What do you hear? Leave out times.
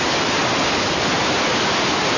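Floodwater pouring over a dam spillway: a loud, steady rush of water with no let-up.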